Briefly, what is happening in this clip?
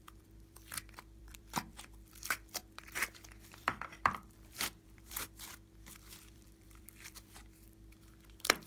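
Plastic slime containers and glossy slime being handled.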